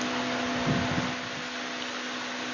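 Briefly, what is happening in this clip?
Steady machine hum with air rush and a low steady drone, typical of a running fan.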